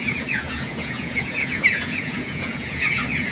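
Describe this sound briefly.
A flock of broiler chickens about three weeks old, cheeping and peeping without a break.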